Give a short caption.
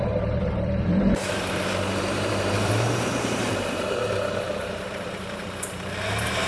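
Land Rover Discovery 1's 300Tdi turbo-diesel four-cylinder engine running at low revs as the truck crawls over rocks, the revs rising and falling with the throttle.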